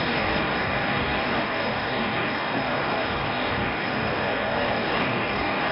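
Electric potter's wheel running, a steady hum with an even hiss while clay is shaped on it.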